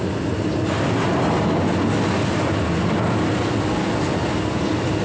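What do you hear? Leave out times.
Heavy machinery running steadily at a rock-crushing plant: the excavator beside the cone crusher and nearby plant equipment.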